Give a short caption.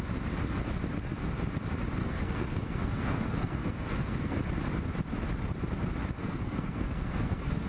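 Kawasaki KLR650's single-cylinder four-stroke engine running steadily at cruising speed, mixed with wind rushing over the helmet-mounted microphone.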